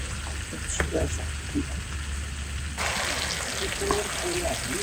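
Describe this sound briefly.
Food frying with a steady sizzle.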